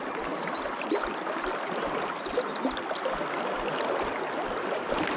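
River water rushing steadily over a shallow riffle.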